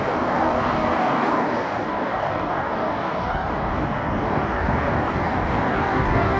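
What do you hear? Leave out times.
Motorway traffic: lorries and cars passing on the carriageway, a continuous tyre and engine rush that swells and eases as each vehicle goes by.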